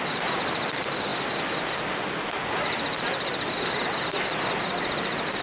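Sea surf breaking on the shore: a steady wash of noise. A faint, rapid, high-pitched ticking joins in about halfway through.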